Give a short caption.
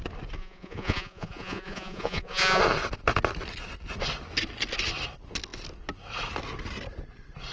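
Irregular scraping, crunching and rustling of snow as a skier caught inside a glacier crevasse shifts his skis, pole and gloved hands against the snow walls.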